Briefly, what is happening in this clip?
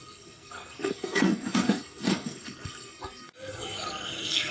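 A sharp knock and a few rustling handling noises.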